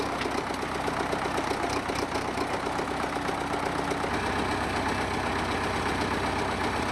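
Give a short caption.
Old crawler bulldozer's engine running steadily as the machine pushes a timber pole upright with a boom on its blade.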